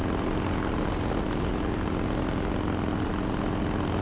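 Harley-Davidson Breakout's V-twin engine running steadily at cruising speed, heard from the rider's seat, with a constant rush of wind and road noise over it.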